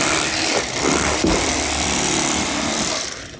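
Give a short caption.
Cordless electric Bubba Blade fillet knife running as it cuts through a perch.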